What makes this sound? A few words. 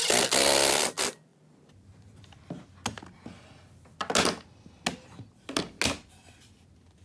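cordless drill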